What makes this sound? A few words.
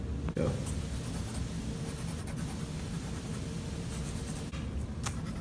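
writing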